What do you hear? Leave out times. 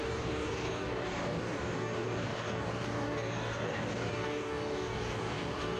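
Farm tractor's engine running steadily under load, heard from inside the cab, while pulling a row hiller along the crop rows.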